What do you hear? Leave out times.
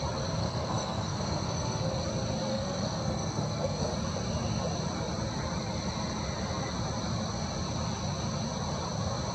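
Steady outdoor night ambience: a continuous low rumble with an even, high insect drone over it.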